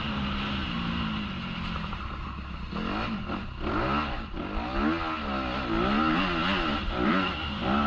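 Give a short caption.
Honda CRF250R's single-cylinder four-stroke engine heard from onboard, revving up and down again and again as the throttle is opened and closed. The pitch rises and falls many times, with quick sweeps in succession.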